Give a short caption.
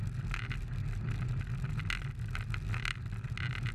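Heavy wind rumble on a bicycle-mounted camera's microphone at road-race speed, with steady road and tyre noise rattling through it.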